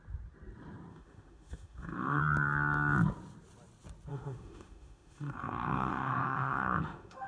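Cape buffalo bellowing in distress while lions hold it down: two long bellows, one about one and a half seconds in and another about halfway through.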